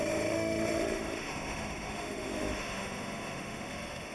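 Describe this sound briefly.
Honda Dax moped's small single-cylinder four-stroke engine running at steady throttle while riding.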